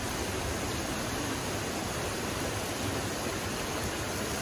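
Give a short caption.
Shallow mountain river running over stones and riffles: a steady rush of flowing water.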